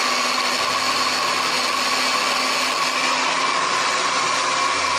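Electric hand blender's motor running steadily on its chopper bowl attachment, grinding bread into crumbs. It switches on suddenly and holds an even whirring noise with a steady high whine on top.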